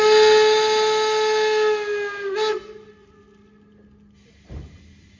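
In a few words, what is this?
steam whistle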